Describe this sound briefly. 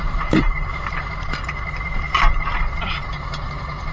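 Tow truck running steadily with a constant whine over its hum, broken by two sharp metallic bangs.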